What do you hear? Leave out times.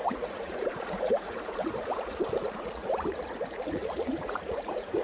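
Water bubbling and gurgling: a dense, continuous stream of small bubble plinks, each rising in pitch.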